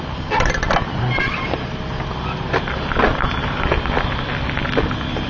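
Bicycle being ridden over grass and a gravel road: irregular clicks, knocks and rattles.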